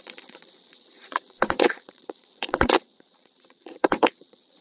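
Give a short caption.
A mallet striking leatherworking tools.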